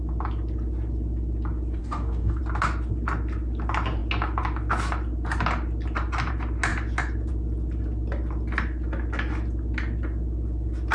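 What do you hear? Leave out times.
Plastic lids and sliders of a Dog Brick puzzle feeder clicking and clattering on a tile floor as a dog noses and paws them open for food, in irregular flurries of quick clicks with pauses between.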